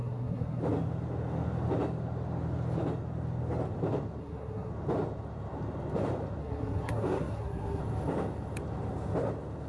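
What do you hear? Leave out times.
HB-E300 series hybrid train running at speed, heard from inside the car.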